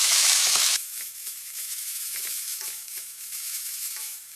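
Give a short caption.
Wet, rehydrated bracken fern sizzling loudly in hot oil in a frying pan while chopsticks stir and tap it against the pan. The fern was only drained, not squeezed, so its water spits in the oil.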